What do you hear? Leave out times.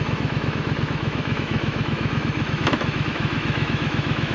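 Triumph Scrambler's parallel-twin engine accelerating hard.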